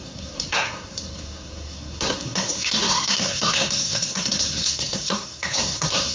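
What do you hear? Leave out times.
Onions and chopped garlic frying in hot oil in a stainless steel pan, with a utensil clicking and scraping against the pan as they are stirred. A few separate clicks come first.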